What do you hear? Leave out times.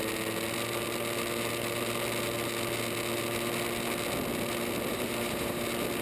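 Gyrocopter engine and pusher propeller running at high power through the take-off run and low climb.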